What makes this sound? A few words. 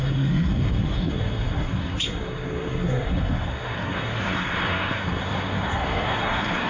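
woodpecker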